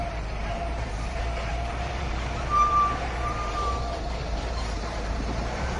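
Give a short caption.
Truck engine running with a steady low drone while driving.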